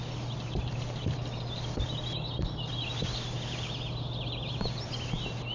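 Footsteps on a hard floor, about one every two-thirds of a second, over a low steady hum and faint high chirping like birds.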